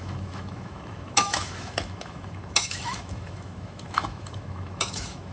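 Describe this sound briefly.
Metal spatula clinking and scraping against a stainless steel wok as vegetables and meat are stirred.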